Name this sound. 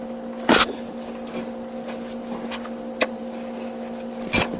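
rabbit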